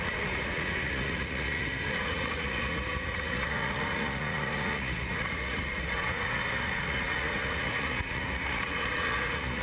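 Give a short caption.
Twin-cylinder racing motorcycle engine at full race pace, heard from on board: its pitch climbs repeatedly and drops back at each upshift or braking, over heavy wind rush.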